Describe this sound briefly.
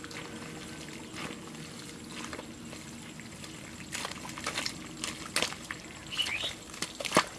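Hands digging and groping through wet mud and shallow water while feeling for eels in their hole.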